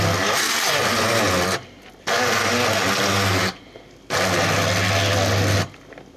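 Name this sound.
hand blender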